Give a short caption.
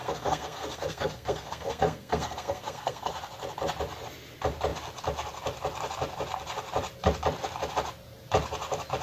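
A stiff bristle brush dabbing and scratching against stretched canvas as paint is stippled on.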